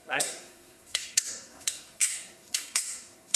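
Demonstration go stones clicking against each other in the hand, about half a dozen sharp, irregularly spaced clicks.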